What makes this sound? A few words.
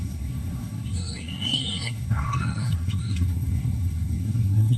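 osprey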